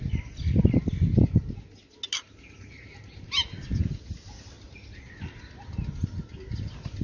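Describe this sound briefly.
Crisp puri shells cracking with a few sharp clicks as a thumb breaks through their tops to fill them.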